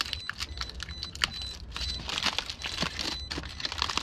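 Close rustling and crackling: a dense run of irregular small clicks with a low rumble underneath, the handling noise of a moving camera and its microphone.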